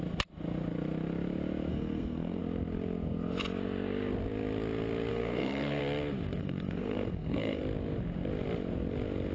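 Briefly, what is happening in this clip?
Dirt bike engine running under load on a rough trail.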